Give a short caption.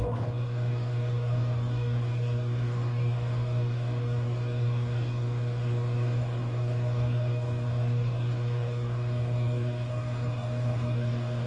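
Metal lathe running steadily.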